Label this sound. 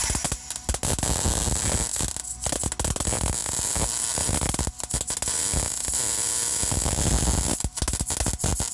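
MIG welder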